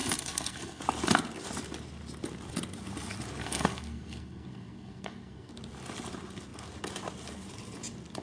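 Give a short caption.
Rustling and crinkling as a Louis Vuitton Monogram coated-canvas handbag is pulled from its fabric dust bag and handled.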